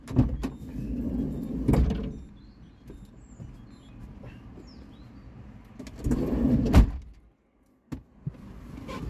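Van doors opening and shutting as someone climbs out and back in: heavy thuds about half a second in, at about two seconds and a loud one at about seven seconds, with shuffling and rustling between.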